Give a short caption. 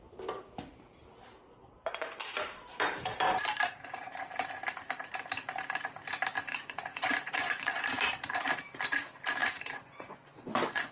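Steel clinking, rattling and ringing as the spline nut and the carrier-nut socket tool are worked onto the bearing carrier inside a Yamaha F300 lower unit's gear case.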